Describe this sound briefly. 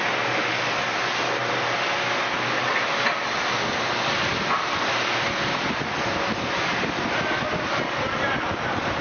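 Industrial machinery running steadily: a loud, even drone with a constant low hum and a steady higher tone.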